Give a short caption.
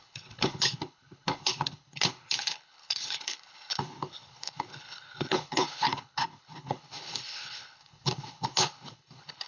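Metal retaining clips being pried off a BMW N53 throttle body's plastic cover and set down on the workbench, with the housing handled between them.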